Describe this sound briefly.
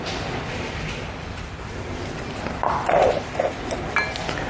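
Metal engine parts clinking and knocking as they are handled.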